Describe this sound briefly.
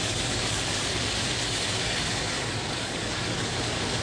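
Automatic car wash spraying water over a car, heard from inside the cabin: a loud, steady rush of spray on the glass and body, with a steady low hum underneath.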